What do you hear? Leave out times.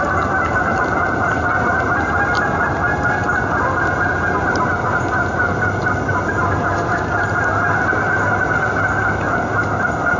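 A flock of Canada geese honking, a steady racket of many overlapping calls.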